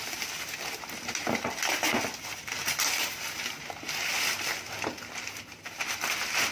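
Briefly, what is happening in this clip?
Plastic courier mailer bag being torn open and handled, its plastic crinkling and rustling.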